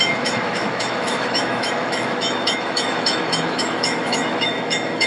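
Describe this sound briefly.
Narrow-gauge diesel locomotive hauling passenger cars, its engine running as it approaches and draws alongside.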